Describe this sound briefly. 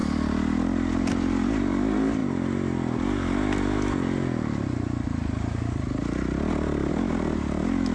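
Dirt bike engine ridden hard, its revs repeatedly rising and falling as the rider accelerates, shifts and backs off. A few sharp knocks come from the bike over the rough trail.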